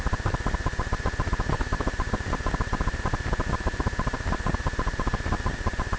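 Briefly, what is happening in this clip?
Steady electrical hiss and buzz with a constant thin high whine, unchanging throughout.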